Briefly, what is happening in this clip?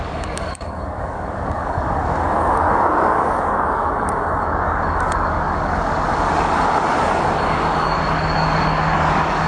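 Freight train of loaded garbage-container flatcars rolling past on the rails, a continuous rumble of wheels and cars.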